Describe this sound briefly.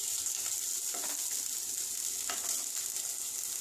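Chopped vegetables (carrot, beans, cauliflower, capsicum) sizzling steadily in hot vegetable oil in a non-stick kadai. A wooden spatula scrapes and taps against the pan now and then as they are stirred.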